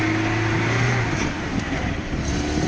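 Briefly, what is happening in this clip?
Lada Niva's engine running as the car drives along a rough dirt track.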